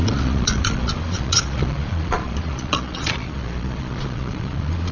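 Metal fork and spoon clinking and scraping against a ceramic plate while grilled tilapia flesh is picked apart. There are several sharp clinks, then it goes quieter near the end, over a steady low hum.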